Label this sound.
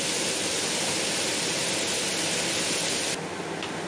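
frying food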